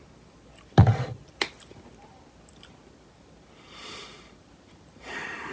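A plastic sports-drink bottle set down on a table with a thump about half a second in, followed shortly by a sharp click. Later come two soft breaths.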